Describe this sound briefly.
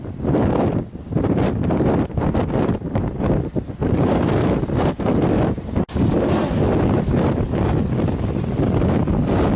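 Strong, gusting wind buffeting the microphone in uneven blasts with brief lulls, over rough storm sea surging against a rocky shore.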